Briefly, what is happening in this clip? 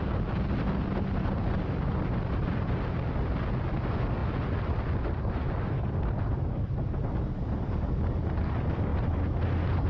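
Benelli TNT 25's single-cylinder engine running while riding, with wind rushing over the microphone.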